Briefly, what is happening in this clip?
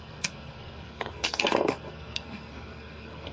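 Scattered sharp metallic clicks and taps from a vacuum brake booster being dismantled by hand, a steel rod working against the piston hub and the metal shell.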